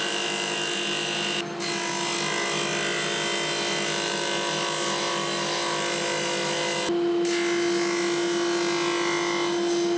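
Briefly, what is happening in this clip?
Cast-iron table saw with an induction motor running steadily, its dado blade cutting a groove in a plywood board fed along the fence. A steady motor hum whose tone shifts abruptly a few times.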